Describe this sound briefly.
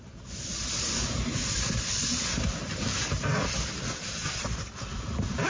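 Rustling and scraping of handled fabric or gear.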